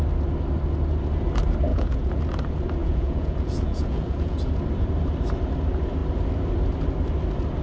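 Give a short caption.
A car cruising, heard from inside its cabin: a steady low rumble of road and engine noise.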